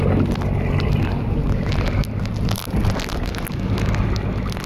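Boat engine running with a steady low hum, mixed with wind on the microphone and scattered sharp clicks and crackles.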